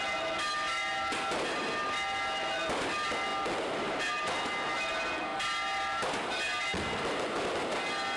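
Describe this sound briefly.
Loud fireworks going off in an irregular string of bangs, over church bells ringing steadily.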